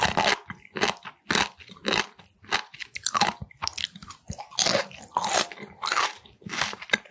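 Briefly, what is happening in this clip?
Close-miked chewing of raw Styela plicata sea squirts: a dense run of wet, crunchy bites and chews, with louder bursts several times as fresh pieces are bitten.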